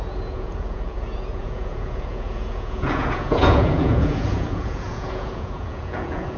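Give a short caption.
Port ambience by a docked ro-ro ferry: a steady low rumble with a faint even hum.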